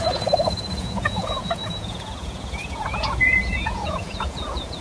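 Wild turkeys calling faintly, with a high thin trill and short chirps from a small bird over them.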